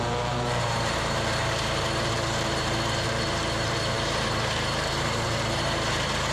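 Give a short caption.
Scag Tiger Cat zero-turn mower running steadily with its deck blades grinding a stump, spraying wood debris.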